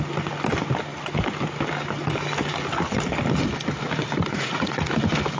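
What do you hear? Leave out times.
Heavy rain falling on plastic sheeting: a dense, irregular patter of drops striking the plastic.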